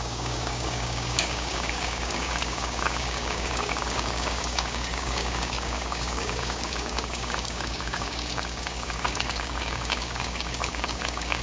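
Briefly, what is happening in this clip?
Pan of biryani rice cooking on the stove: a steady bubbling hiss with fine crackles, over a low steady hum.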